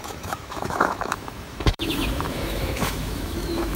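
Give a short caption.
A hand trowel scraping and clicking in dry, stony soil, a string of short scratchy strokes.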